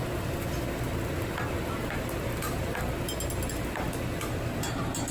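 Hibachi chef's metal spatula and steel seasoning shaker clicking against each other and the flat-top griddle, sharp clicks about every half second, over a steady sizzle of fried rice cooking on the hot griddle.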